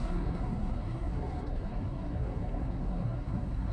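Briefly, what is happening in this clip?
Car cabin noise while driving slowly: a steady low rumble of engine and tyres heard from inside the car. Faint wavering tones come and go over the first two-thirds.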